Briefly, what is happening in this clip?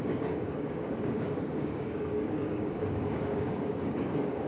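Inside a vintage metro train car running through a tunnel: a steady rumble of wheels on rails with a constant low hum.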